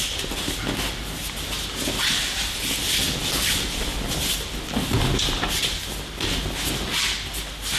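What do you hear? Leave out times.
Aikido practice on mats in a large hall: irregular thuds of people being thrown and taking breakfalls, with feet shuffling and uniforms rustling.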